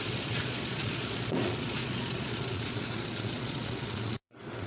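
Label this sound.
frying food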